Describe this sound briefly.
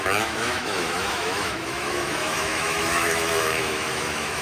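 Car and motorcycle engines running hard as they circle the wall of a well-of-death drum.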